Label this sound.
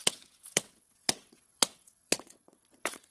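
golf club strikes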